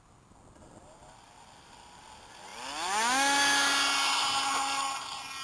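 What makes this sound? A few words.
RC plane motor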